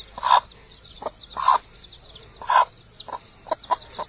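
A mother hen clucking to her brood of chicks: three longer, louder clucks about a second apart, then a run of short clucks. A continuous high, rapid peeping from the chicks runs underneath.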